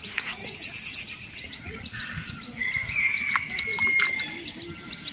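Small birds chirping and calling, with a short whistle early on and a held note lasting about a second and a half about two and a half seconds in.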